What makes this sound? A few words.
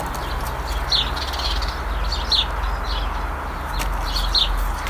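bird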